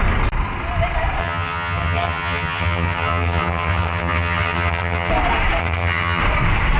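Outdoor ambience: indistinct voices talking in the background over a steady low rumble, with a brief dropout about half a second in.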